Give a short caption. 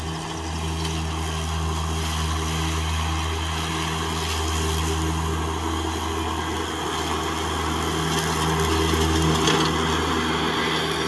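Battery-electric EGO zero-turn mower running with its blades cutting grass.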